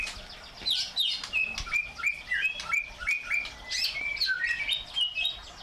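Caged songbirds chirping: a fast run of short, clear whistled notes, several a second, mixed with sharp ticks.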